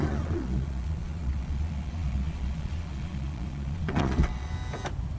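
Power sliding door closer of a 2006 Honda Odyssey running with a steady motor hum as it pulls the already-closed door in too far and strains. About four seconds in it lets go with a sharp clunk, then a second click. The owner traces the overdriving to the latch and closer assembly inside the door needing lubrication.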